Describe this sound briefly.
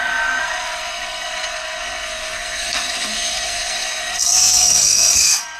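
Sawmill bandsaw blade sharpener running: its grinding-wheel motor hums steadily while the blade is advanced tooth by tooth.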